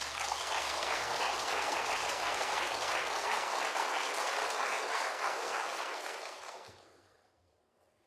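Studio audience applauding: dense, steady clapping that dies away about six and a half seconds in.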